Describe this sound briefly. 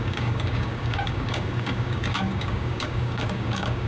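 Screwdriver working a screw into the plastic housing of an Echo PB-250LN leaf blower, giving sharp, irregular clicks.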